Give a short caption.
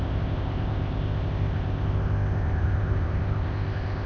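A vehicle engine running steadily: a constant low hum under an even rushing noise.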